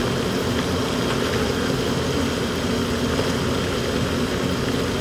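Chorizo sizzling faintly in a frying pan, a steady low hiss with no distinct pops.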